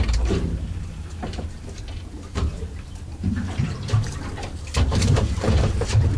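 Small waves lapping and slapping irregularly against the hull of a drifting boat, over a low steady rumble.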